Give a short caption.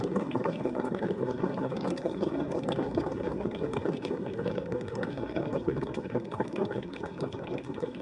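Ninja Specialty Coffee Maker brewing over ice: coffee runs in a thin stream from the brew basket onto ice in a plastic tumbler.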